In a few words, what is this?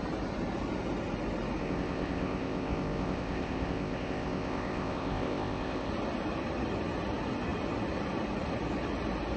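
car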